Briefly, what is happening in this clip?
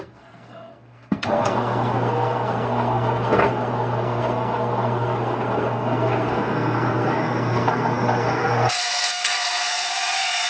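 A few light clicks and knocks.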